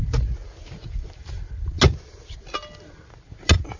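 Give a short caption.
Steel digging bar driven into stony earth.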